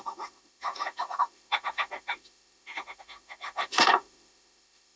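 Pencil scratching on sketchbook paper in a run of short, quick strokes, faint, with one sharper click about four seconds in.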